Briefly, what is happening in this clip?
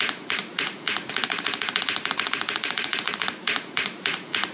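Typing on a QK65 aluminium mechanical keyboard with lubed Jwick Black linear switches and lubed Owlab stabilizers: quick runs of clacky keystrokes with short pauses between bursts, and no hollowness.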